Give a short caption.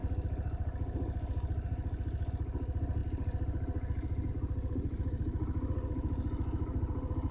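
Motorcycle engine running steadily at an even road speed, heard up close from the bike, with a low rumble under it.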